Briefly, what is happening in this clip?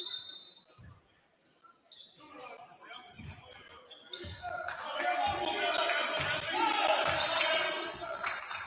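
Basketball being dribbled on a hardwood gym floor, with players' and spectators' voices echoing in a large gymnasium.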